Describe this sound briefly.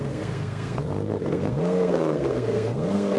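BMW E60 530i's 3.0-litre straight-six being revved repeatedly through an aftermarket dual exhaust with quad tips. First come a few quick blips.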